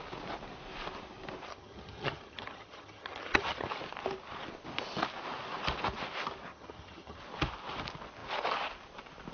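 Boots crunching in packed snow, with irregular wooden knocks and scrapes as a heavy cherry log is levered up onto a woodpile. The loudest knock comes just before three and a half seconds in, as the log lands on the stack.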